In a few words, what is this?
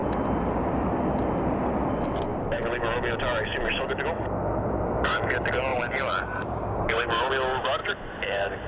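aircraft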